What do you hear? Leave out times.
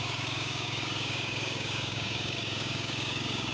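Maijo M700 ECO 7 hp petrol power weeder running steadily under load, its engine working as the rotary tines churn through the soil.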